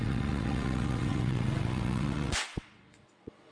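A single .22 LR gunshot from a Ruger 10/22 rifle firing a 40-grain Remington Thunderbolt round, about two seconds in, over a steady low hum. The round clocks 1,273 feet per second over the chronograph, faster than sound. A couple of faint low knocks follow the shot.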